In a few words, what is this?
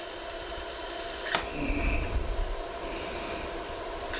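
laser welder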